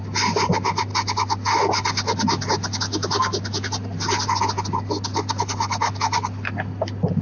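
Pastel pencil scratching across velour pastel paper in quick, rhythmic back-and-forth shading strokes, stopping about six and a half seconds in; a few light clicks follow.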